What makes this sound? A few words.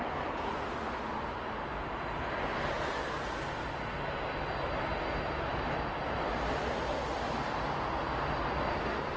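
jet engine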